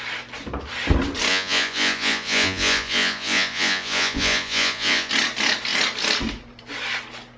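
Trigger spray bottle squirting rapidly onto the inside of a plastic hedgehog wheel, a steady run of short hissing sprays at about four a second. A few low thumps come in between.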